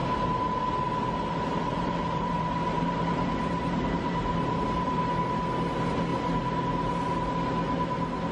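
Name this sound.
boring mill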